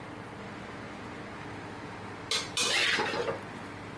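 Metal spatula scraping and clinking against a steel wok as stir-fried cabbage is scooped out. One sharp clink about two and a half seconds in, then a second-long scrape; before that, only a low steady background.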